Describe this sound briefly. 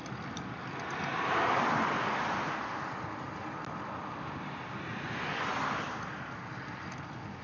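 Cars passing on a country main road: four passes, each swelling up and fading away over a steady background rush of road noise.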